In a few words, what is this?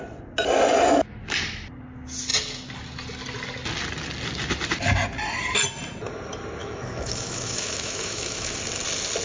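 frying food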